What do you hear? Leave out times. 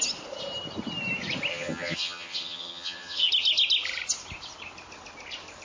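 Songbirds singing.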